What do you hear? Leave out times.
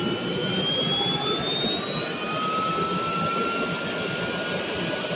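Homemade propane-fuelled turbojet engine running under a steady rush of exhaust.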